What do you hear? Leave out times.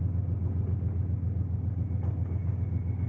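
Running noise of a moving train heard from the side of its wagon: a steady, loud low rumble of wheels on the track.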